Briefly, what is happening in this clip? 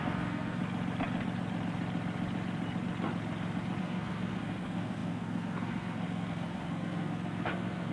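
Chevrolet Corvair's air-cooled flat-six engine running at a steady low idle.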